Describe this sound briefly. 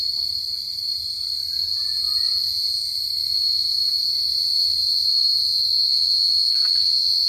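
Field crickets calling.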